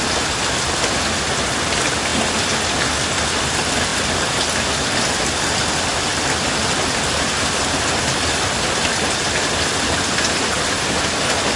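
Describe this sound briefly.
Heavy tropical downpour, about an inch an hour, falling on standing water and wet brick pavers: a steady, dense hiss of drops.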